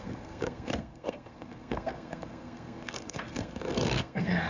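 Knife blade cutting and slicing through the plastic seal on a cardboard product box: a series of short, sharp scrapes and snicks, with a longer tearing rasp about four seconds in.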